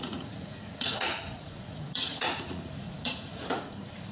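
Metal spatulas scraping and clanking against a steel wok as fried rice vermicelli is tossed, a sharp stroke about every second, some in quick pairs, over a low sizzle of frying.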